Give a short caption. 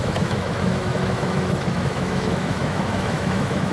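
Caterpillar D6T crawler dozer's diesel engine working under load as it pushes soil, its steady note rising and falling a little with the load, over the running of other earthmoving machines.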